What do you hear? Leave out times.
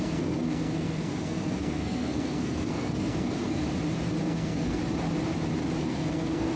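Steady, unbroken din of palm oil mill machinery running, with a low hum, where a large rotating drum thresher turns oil palm fruit bunches.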